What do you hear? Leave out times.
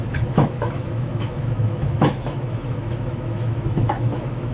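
Wooden rolling pin rolling dough on a wooden chopping board.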